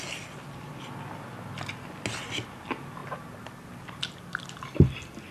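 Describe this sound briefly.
Close-up eating sounds from two people eating chow mein: chewing and mouth noises, with scattered sharp clicks of spoons and forks against steel plates.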